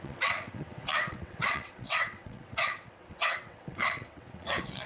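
Dachshund barking in a steady run of about nine short barks, a little under two a second.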